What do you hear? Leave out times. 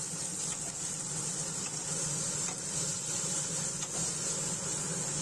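Sliced onion, carrot and spring onion sizzling in hot olive oil in a pan, with faint scrapes and clicks as they are stirred. A steady low hum runs under the sizzle.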